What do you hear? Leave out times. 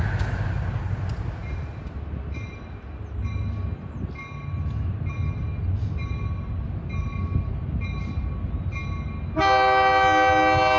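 EMD SW1200 diesel switcher's Nathan K3LA air horn sounding the grade-crossing signal, long, long, short, long, over the low rumble of the locomotive's engine.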